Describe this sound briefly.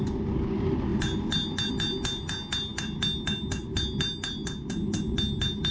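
Hand hammer striking a 1095 high-carbon steel knife blade on a railroad-track anvil to flatten out the hammer marks.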